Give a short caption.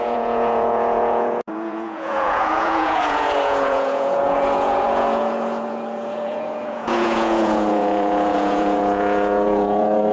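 BMW 325i E92's 2.5-litre N52 straight-six, with aftermarket headers, a 330i intake manifold and a custom stainless exhaust, revving hard on track, its pitch climbing and dropping again and again with throttle and gear changes. Tyres squeal at times in the corners.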